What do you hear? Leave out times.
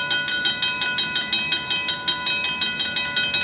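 Two Griswold mechanical crossing bells ringing in rapid, steady strokes.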